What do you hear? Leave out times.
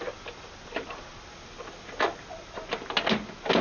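Jeep Wrangler JK half door's hard plastic interior panel clicking and knocking against the sheet-metal door as it is hung from the top and worked into its top holder pockets. Irregular taps.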